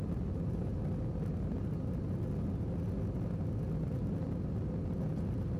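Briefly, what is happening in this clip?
Airliner cabin noise during the takeoff and climb: a loud, steady, low rumble of jet engines and rushing air, heard from inside the cabin, with a faint steady hum.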